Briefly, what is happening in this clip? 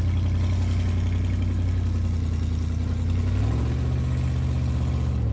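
1967 Corvette C2's V8 engine idling steadily through its dual exhausts.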